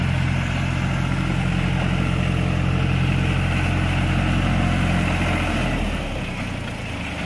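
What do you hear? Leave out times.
Farm tractor's diesel engine running steadily as it pushes and levels soil with a front dozer blade.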